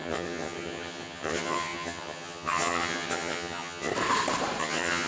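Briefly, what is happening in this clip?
Pickleball paddles striking a plastic ball in short, sharp pops at an irregular pace, from the rally on the near court and from games on the neighbouring courts, amid voices in a large indoor hall.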